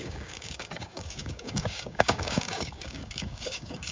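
Handling noise from a phone being passed down and moved about in the hand: rustling and scraping against the microphone, with a sharp knock about two seconds in.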